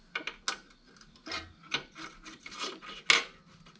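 Screwdrivers clicking and scraping against metal while a valve and its spring are worked back into a small snowblower engine. An irregular run of short clicks and scrapes, the loudest about three seconds in.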